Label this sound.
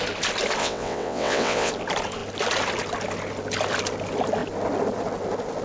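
water splashing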